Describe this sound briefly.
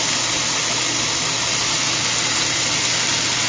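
Diced chicken sizzling in a hot nonstick frying pan.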